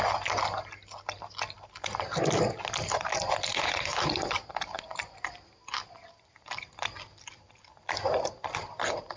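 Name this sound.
monkey chewing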